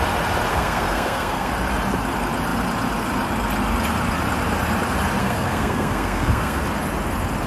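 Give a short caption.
Engine of an armoured military off-road vehicle running at low speed, with a steady rushing noise and a low uneven rumble as it drives over rough gravel ground.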